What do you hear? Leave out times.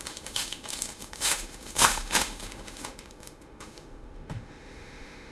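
Foil wrapper of a trading-card pack being torn open and crumpled by hand.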